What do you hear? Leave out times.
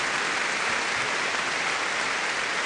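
Large concert-hall audience applauding, steady and full for most of the time.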